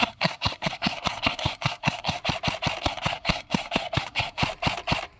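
Airsoft electric rifle (Krytac AEG) firing a long string of rapid semi-automatic shots, about five a second, for about five seconds, then stopping suddenly near the end.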